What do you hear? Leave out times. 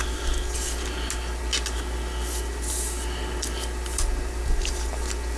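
Trading cards being slid into plastic card sleeves: soft, scattered plastic swishes and small clicks.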